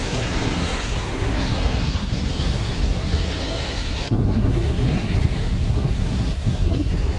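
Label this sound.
wind noise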